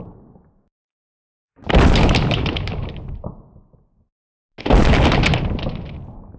Sound effects > Natural elements and explosions
sounds of custom rock explosions as if someone is cracking the ground; destroying boulder or grabbing some building or boulder.